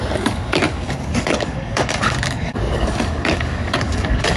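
Skateboard wheels rolling on concrete, with about five sharp clacks from the board as the skater sets up and goes into a dark slide on a ledge.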